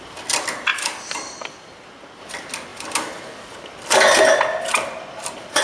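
Java sparrows in a wire cage: faint, scattered clicks and ticks, with a brief louder burst about four seconds in.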